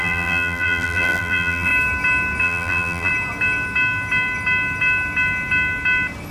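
Railroad crossing bell ringing at about three strikes a second over the low rumble of the passing train, then cutting off suddenly about six seconds in as the crossing clears.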